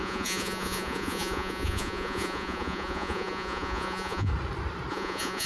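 Metal spoon clinking against a stainless steel plate and bowl, a few separate clinks with a close pair near the end, and a dull thump a little after halfway, over a steady low hum.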